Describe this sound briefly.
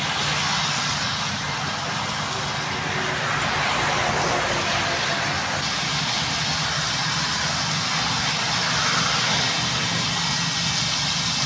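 Farm machinery running steadily: a Claas combine harvester at work harvesting grain, with a tractor and grain trailer standing by close at hand. A constant low engine hum under a wide, even noise, with no change in pace.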